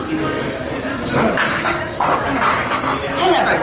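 Busy gym ambience: background voices, with a few sharp metallic clinks of weights near the middle.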